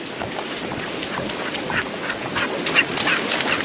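Small waves washing up on the sand. Over them comes a run of short, sharp sounds, repeating several times a second in the second half.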